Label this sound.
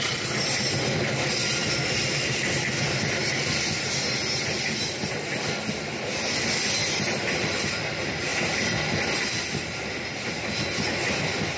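train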